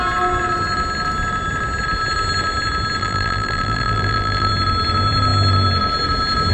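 Level-crossing warning bell ringing continuously, a steady electric bell that sounds while the crossing is closed for an approaching train. A low engine hum comes in about halfway through.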